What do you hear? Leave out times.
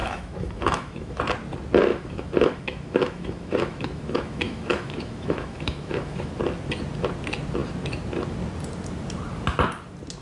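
Dry chalk bars being bitten and chewed.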